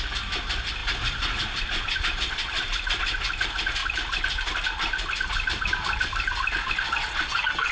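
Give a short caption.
Steel wild mouse coaster car climbing the chain lift, with a steady rapid clicking clatter from the lift chain.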